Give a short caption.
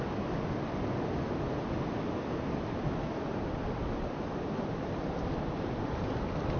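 Sea waves washing steadily on the shore at a strong high tide, an even rushing noise with no breaks.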